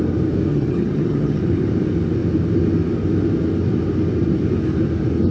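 Hot steel samples quenching in a drum of quench oil, the oil bubbling around them in a steady low rumble as they are held and stirred with tongs.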